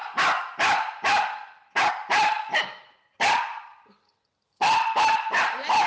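A small dog barking repeatedly with sharp, high-pitched barks, each one echoing in the room: a group of four, a pause, three more and a single bark, then a faster run of barks near the end.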